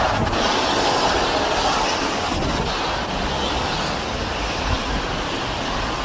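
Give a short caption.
City traffic passing on a wet street.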